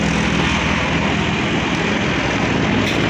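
Engine of a passing road vehicle running steadily and fading a little as it moves off, with a short click a little past two and a half seconds in.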